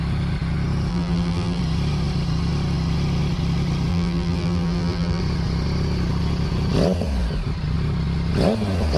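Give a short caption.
Yamaha XSR900's three-cylinder engine through a Termignoni exhaust, revved with repeated quick throttle blips, each rising and falling back. The blips run close together and build to a longer rev.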